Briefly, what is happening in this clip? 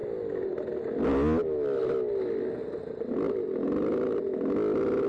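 Gas Gas 250 dirt bike engine running hard, its revs rising and falling over and over as the rider works the throttle and gears, picked up close by a helmet camera. Many short knocks and clatter come through as the bike bounces over the rough, rocky trail.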